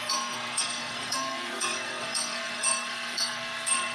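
Toy Christmas train set running around its track, its bell ringing about twice a second over the steady hum of its motor.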